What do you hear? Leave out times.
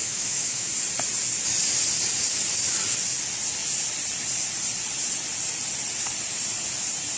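Summer chorus of cicadas: a steady, shrill, high-pitched drone that holds at an even level throughout.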